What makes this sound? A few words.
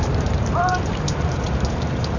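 rain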